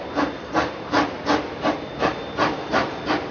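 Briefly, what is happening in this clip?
BB18¼ class steam locomotive working under steam.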